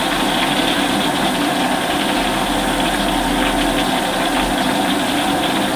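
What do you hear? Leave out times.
Potato slices deep-frying in hot oil in an aluminium wok: a steady sizzle. The oil's bubbling has thinned, the stage at which the slices have lost most of their water and the flame is turned down.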